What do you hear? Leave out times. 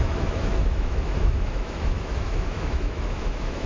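Wind and rough open sea: a steady rushing noise with heavy wind buffeting on the microphone.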